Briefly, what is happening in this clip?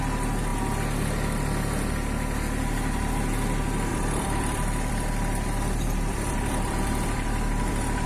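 Kubota A211 narrow tractor's three-cylinder diesel engine running steadily as the tractor drives along, pulling a tine cultivator, heard close from the driver's seat.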